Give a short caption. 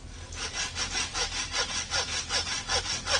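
Hand frame saw cutting through bamboo poles: runs of quick back-and-forth strokes, broken by a few short pauses.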